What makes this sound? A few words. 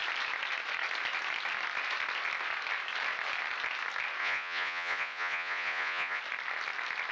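audience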